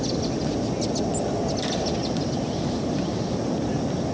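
Birds giving short, faint high chirps, most of them in the first two seconds, over a steady low rumble.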